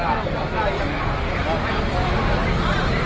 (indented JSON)
{
  "title": "萬大路, Taipei City - Roadside restaurant",
  "date": "2012-10-31 19:54:00",
  "latitude": "25.03",
  "longitude": "121.50",
  "altitude": "10",
  "timezone": "Asia/Taipei"
}